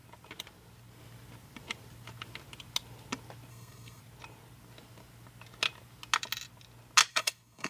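Small, sharp clicks and taps of mounting bolts, washers and nuts being handled and fitted through an Attwood hydrofoil onto an outboard's cavitation plate. The clicks are scattered, with a denser run of louder ones about five and a half to seven and a half seconds in, over a steady low hum.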